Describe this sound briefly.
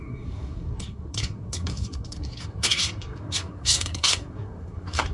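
Ramrod working in the barrel of a Model 1842 .69-calibre smoothbore musket as a buck and ball paper cartridge is rammed home and the rod drawn back out: a scattered series of short metallic clinks and scrapes.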